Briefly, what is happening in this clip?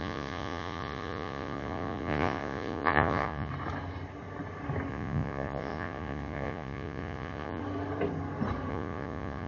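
Doosan DX225 hydraulic excavator working, its diesel engine running with a steady hum while the steel bucket scrapes and digs through rocky soil. Several sharp knocks of bucket and rocks stand out.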